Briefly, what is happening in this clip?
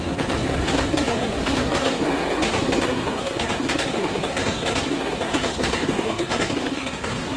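Amtrak passenger train passing close at speed.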